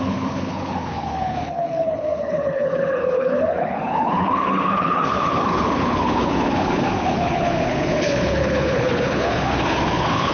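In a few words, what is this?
fire truck siren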